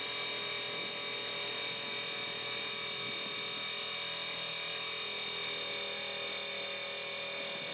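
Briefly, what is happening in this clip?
MD 500 helicopter in flight: a steady whine of many held tones over rotor noise.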